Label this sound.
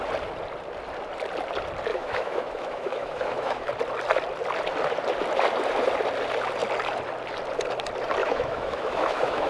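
waves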